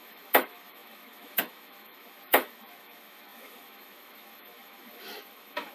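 Sharp mechanical clicks from an opened 1986 Mitsubishi HS8010 CCTV VHS recorder, about one a second, three of them before they stop. A softer rustle and a light knock come near the end.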